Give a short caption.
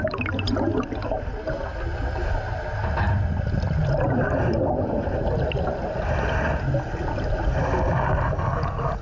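Water gurgling and bubbling.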